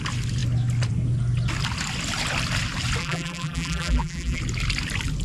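Water trickling and splashing as duckweed and water weeds are pulled out of a pond, with small clicks of handling and a steady low hum underneath.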